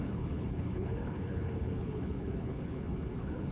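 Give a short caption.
Steady low rumble of engine and road noise inside a moving Scania K310IB articulated city bus.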